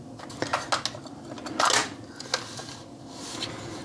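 Handling of a Panasonic RQ-NX60V personal cassette player just loaded with a tape: faint rubbing and small clicks, with one sharp click about two seconds in as the cassette door is snapped shut.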